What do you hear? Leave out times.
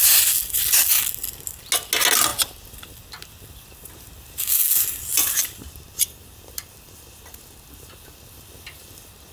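Pots, dishes and cooking utensils clinking and knocking at irregular intervals, with a few longer bursts of clatter.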